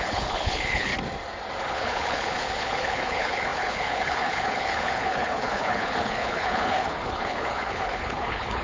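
A 1/10-scale RC crawler's electric motor and geartrain whining steadily as it drives through a muddy puddle, with water splashing and sloshing around its tyres. The sound dips briefly about a second in.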